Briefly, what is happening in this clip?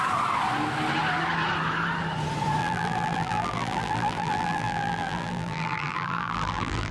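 Toyota AE86's twin-cam 16-valve engine running at high revs, with tyres squealing in several drawn-out bursts as the car drifts through corners.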